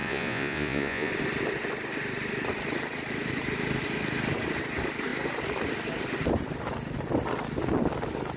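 Steady engine and road noise of a two-wheeler being ridden, heard from on board. From about two-thirds of the way in, wind buffets the microphone in irregular thumps.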